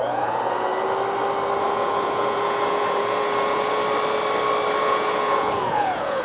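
Festool sliding compound miter saw: the motor spins up, runs steady while the blade cuts through a PVC trim board, then winds down about five and a half seconds in.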